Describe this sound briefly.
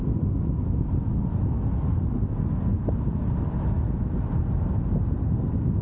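Steady low rumble of a car driving along a road: engine and tyre noise mixed with wind noise.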